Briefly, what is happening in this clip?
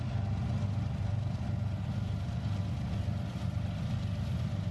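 Long freight trains of loaded grain hoppers and empty potash hoppers rolling past close by: a steady, loud low rumble of wheels on rail.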